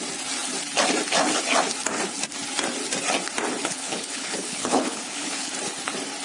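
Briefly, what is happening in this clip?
Sliced onions and garlic frying in hot oil in a steel pot with a steady sizzle, while a spoon stirs through them and clicks and scrapes against the pot at irregular intervals. The onions are at the browning stage.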